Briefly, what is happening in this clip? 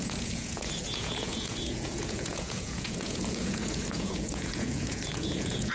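Gloved hands patting and crunching packed snow, with small scattered clicks.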